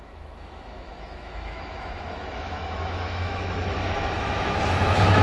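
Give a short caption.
Class 66 diesel locomotive approaching at the head of a freight train.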